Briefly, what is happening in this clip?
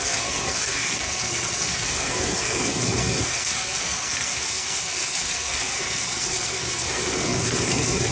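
Panasonic top-loading washing machine filling and agitating: water hisses as it pours into the tub while the motor hums in three bursts as it turns the load.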